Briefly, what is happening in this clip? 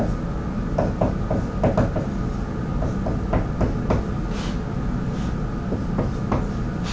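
Dry-erase marker writing on a whiteboard: irregular short squeaks and taps as the strokes are drawn, over a steady low room hum.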